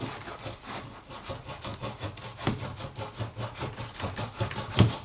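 Kitchen knife sawing back and forth through a partly frozen fish on a plastic cutting board, a steady run of short scraping strokes, with one sharper knock near the end. The fish is still hard, frozen almost to a block, so the blade has to saw rather than slice.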